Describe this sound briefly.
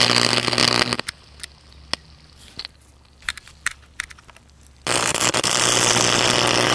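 Electric arc in a homemade arc furnace melting rock salt, buzzing and crackling over a strong mains hum.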